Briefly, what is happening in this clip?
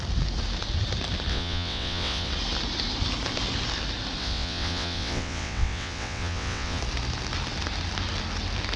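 Steady rain falling, with a dense patter of many small drop taps close to the microphone over a low rumble.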